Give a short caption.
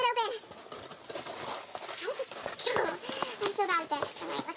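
Cardboard mailing box being torn open by hand: loud ripping and crackling of cardboard and packing tape, with short pitched squeals now and then.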